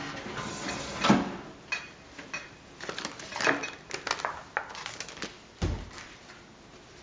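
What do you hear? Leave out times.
Kitchen handling sounds: a tall cupboard and its pull-out wire pantry rack opened, food packets and tins taken out and set down on a wooden table. Several separate clunks and rattles with rustling between.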